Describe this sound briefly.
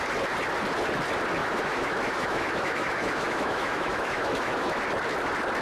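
Audience applauding, loud and steady.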